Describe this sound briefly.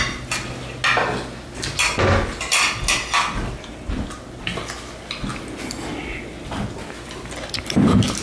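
Cutlery and dishes clinking and knocking against one another in an irregular series of sharp hits, a few of them ringing briefly.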